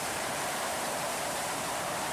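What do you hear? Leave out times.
Jet aircraft engines running on a carrier flight deck: a high turbine whine over a constant rushing noise.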